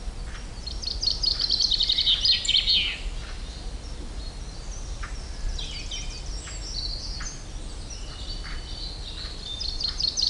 Stackpole, Pembrokeshire, UK - Listening to the birds
After a beautiful long walk with my friend Brenda, we ended up in this forest, where I stood for a while just listening to the assembled birds. It was a really sunny day. I heard wood pigeons, tits, robins and maybe also blackbirds? Recorded on EDIROL R-09 with just the onboard microphones.
9 April 2015, 15:00